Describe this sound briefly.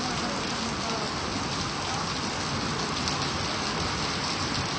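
Heavy rain falling steadily onto a flooded paved street, an even hiss of drops splashing into standing water.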